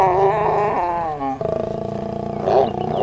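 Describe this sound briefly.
Lions growling and snarling: a low rumble.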